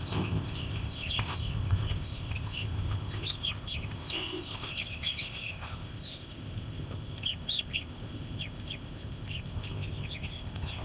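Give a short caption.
Ducklings peeping.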